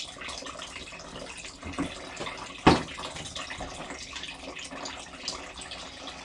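Grape must trickling and dripping out of a wooden basket wine press into its collecting tray, with many small irregular drips and one sharp knock about two and a half seconds in.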